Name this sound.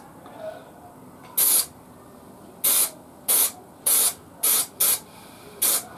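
spray can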